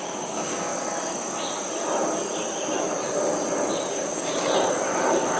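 Steady high-pitched insect drone over a low background murmur.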